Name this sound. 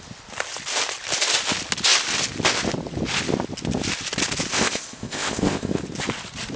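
footsteps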